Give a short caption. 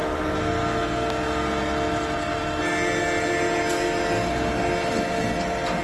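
A truck's train-style air horn held in one long chord of several notes.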